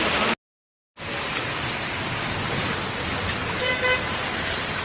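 Steady street noise of traffic on a flooded road, with a car horn giving one short toot about four seconds in. The sound cuts out completely for about half a second near the start.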